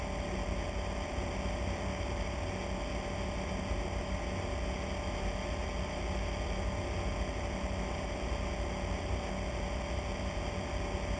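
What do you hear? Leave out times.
Small airplane's engine and propeller running steadily in level flight: a loud, unchanging drone with a steady hum over a low rumble.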